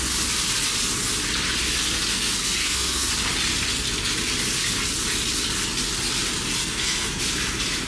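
Water spraying steadily from a handheld shower sprayer into a salon shampoo basin, rinsing shampoo lather out of hair.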